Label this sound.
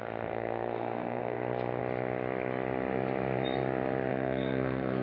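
engine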